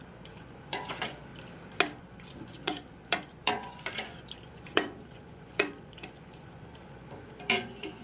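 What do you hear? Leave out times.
Metal spoon stirring a thick jambalaya in a stainless steel stock pot, clinking sharply against the pot's sides and bottom at irregular intervals, over the soft steady sizzle of the pot cooking.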